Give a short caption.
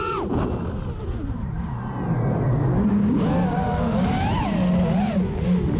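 Brushless motors and propellers of a 220 mm FPV racing quad (DYS Fire 2600kv motors) whining in flight, the pitch rising and falling fast with throttle.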